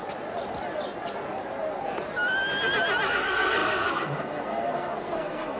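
A horse whinnies once about halfway through: a wavering call lasting about two seconds and the loudest sound, over a background murmur of voices.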